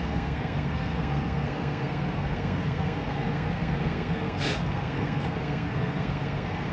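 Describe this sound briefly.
Steady mechanical hum.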